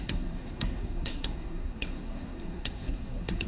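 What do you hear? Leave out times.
Chalk writing on a chalkboard: faint, irregular short taps and scratches as words are written out.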